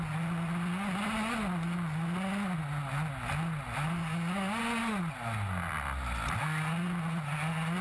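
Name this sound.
RC car engine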